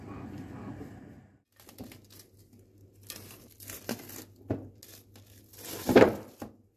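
An oven running with a steady hum for about two seconds. Then plastic cling film crinkles and tears in irregular crackles as it is peeled off a glass baking dish, loudest near the end.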